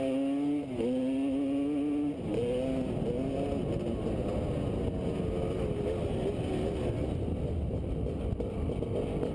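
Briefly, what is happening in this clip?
2001 Honda CR500 two-stroke dirt bike engine running hard under the rider, its pitch rising and falling again and again as it revs up and the throttle is rolled off.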